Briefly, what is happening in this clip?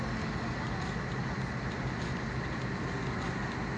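A boat's engine running steadily, with the wake's churning water heard on board.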